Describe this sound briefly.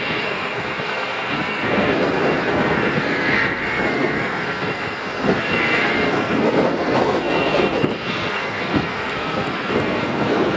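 Twin Pratt & Whitney PW545 turbofan engines of a Cessna Citation 560XLS business jet running as it rolls and taxis. A steady, rushing jet noise rises and falls.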